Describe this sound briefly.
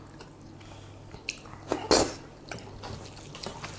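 Spoons and fingers clinking and scraping on plates during a meal: small scattered clicks.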